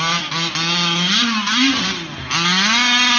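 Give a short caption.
Losi WRC radio-controlled rally car's motor revving up and down over and over as it is driven hard, its pitch climbing and dropping with each burst of throttle and falling back briefly several times.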